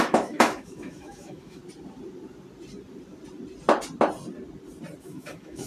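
Chalk writing on a blackboard: short sharp taps and scratches of the chalk stick, in a cluster near the start and another about three and a half seconds in.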